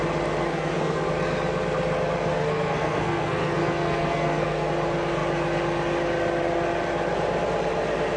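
Purse seiner's engine and deck machinery running steadily while sardines are pumped aboard from the net: a loud, even drone with several steady tones.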